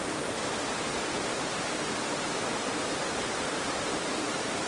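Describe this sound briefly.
Waterfall cascading over wide rock ledges into the pool below: a steady, full rush of falling water that never changes.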